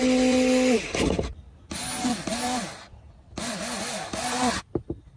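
Cordless electric screwdriver driving screws into a metal heatsink: three runs of motor whine, the pitch dipping near the end of each run as the screw seats. A few light clicks follow near the end.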